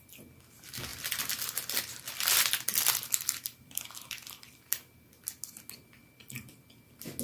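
Food packaging crinkling and rustling as it is handled, with a dense run of crackles from about a half to three and a half seconds in and scattered crackles after.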